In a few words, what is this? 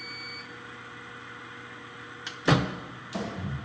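pitching machine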